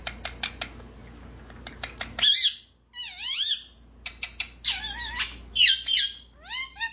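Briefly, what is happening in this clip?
Indian ringneck parrot calls.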